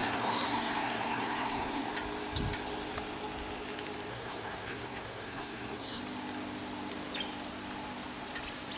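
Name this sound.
vehicle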